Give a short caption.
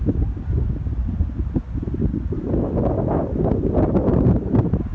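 Wind buffeting the microphone on an open chairlift.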